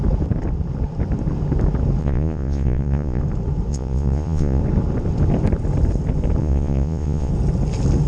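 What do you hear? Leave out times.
Wind noise buffeting a bike-mounted camera's microphone while a road bike rides at speed, with tyre noise on tarmac and scattered light clicks and rattles.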